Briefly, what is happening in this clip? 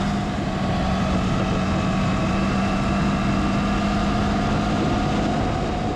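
Suzuki V-Strom 250 motorcycle's parallel-twin engine running at steady road speed, its pitch holding nearly level over a rush of road and wind noise.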